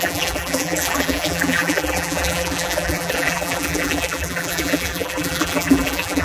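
Water running and splashing steadily in a garden pond, a continuous trickle dotted with small splashes.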